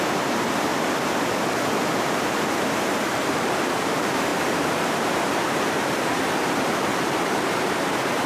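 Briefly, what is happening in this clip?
Glacial river white water rushing and churning through a narrow lava gorge at the Barnafoss waterfall.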